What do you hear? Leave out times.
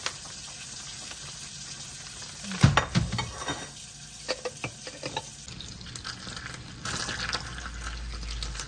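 Kitchen work sounds.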